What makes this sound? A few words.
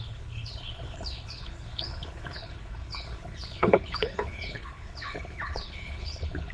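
bird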